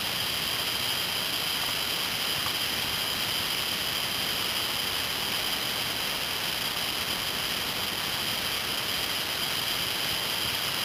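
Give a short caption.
Steady, loud rushing wind and road noise over a camera mounted low on a Kawasaki ZR-7S motorcycle riding at road speed, with a few steady high-pitched whistling tones on top and the engine note buried in the rush.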